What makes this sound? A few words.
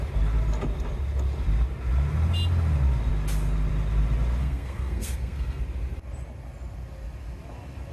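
bulldozer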